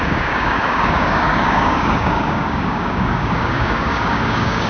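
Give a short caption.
Road traffic on a busy urban road.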